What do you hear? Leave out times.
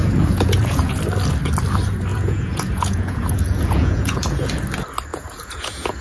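Close-up eating sounds of chicken curry and rice eaten by hand: chewing with scattered wet clicks and smacks.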